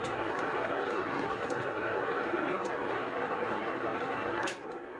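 Metal lathe parting off a large steel flange with a cobalt parting tool: a steady motor hum under the cutting noise. About four and a half seconds in comes a single sharp crack and the hum cuts off, leaving the workpiece spinning down; the crack is typical of the cobalt tool jamming and snapping as the parting cut nears its end.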